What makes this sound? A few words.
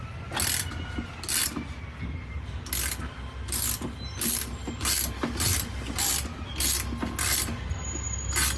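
ratchet wrench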